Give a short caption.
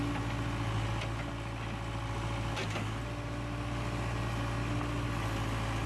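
Case four-cylinder turbo diesel engine of a 1987 Case 580K backhoe running steadily while the backhoe boom and bucket are worked.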